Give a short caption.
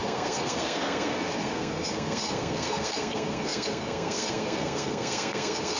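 Black marker writing on a sheet of paper: short, faint, scratchy strokes at irregular intervals over a low steady hiss.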